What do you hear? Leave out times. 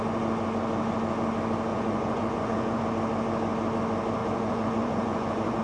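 Steady drone of an idling diesel train engine: a constant hum at an even pitch and level that does not rise or fall.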